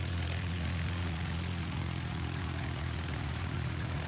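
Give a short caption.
Piper PA-28-180 Cherokee's four-cylinder Lycoming O-360 engine and propeller running at low power on the ground.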